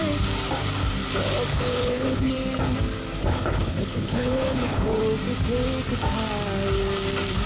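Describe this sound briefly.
Diced onion and carrot sizzling in hot oil in a stainless steel pot, stirred with a wooden spatula. The spatula scrapes, taps and squeaks against the pot over a steady frying hiss.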